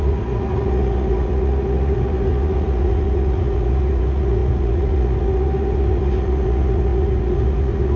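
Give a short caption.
Skid steer engine running steadily, heard from inside the cab.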